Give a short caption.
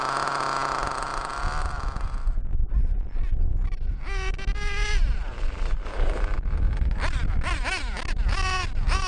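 Hobao Mach two-stroke nitro engine in an RC truggy revving in repeated bursts as the car is driven, the pitch rising and falling through the rev range without holding full throttle, as the break-in procedure calls for.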